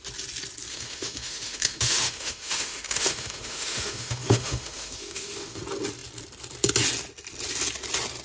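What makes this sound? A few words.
wrapping paper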